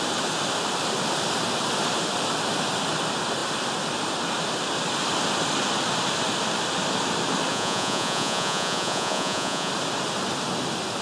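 Steady rain falling, a continuous even hiss, with one faint click just after the start.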